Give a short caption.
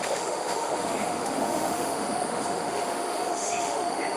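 Outdoor ambience of a steady high-pitched insect drone with scattered short bird chirps.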